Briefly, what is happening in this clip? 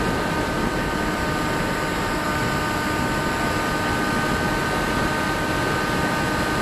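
Electric motor and propeller of an FPV radio-controlled model aircraft running at a steady throttle, heard from the onboard camera as a constant whine over heavy wind rush.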